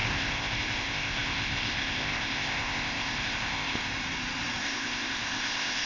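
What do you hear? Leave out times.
Twin jet engines of an Airbus A330 at takeoff power: a steady rushing jet noise with a high whine.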